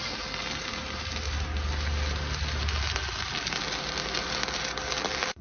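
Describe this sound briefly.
Electric arc welding on a steel truck deck: the arc crackles and sizzles steadily, with fine rapid clicks and a steady hum under it.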